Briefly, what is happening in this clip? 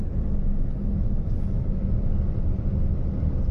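Volvo FH16 750's 16-litre six-cylinder diesel running on the move, heard inside the cab as a steady low rumble mixed with road noise.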